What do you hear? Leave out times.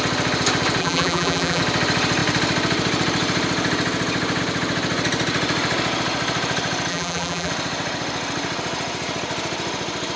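Craftsman garden tractor engine running steadily as the tractor works its front-end loader, growing louder as it comes up to the dirt pile and dumps the bucket.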